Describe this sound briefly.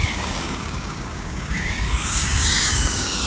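Electric RC car (WLtoys A959B) being driven on a rough surface.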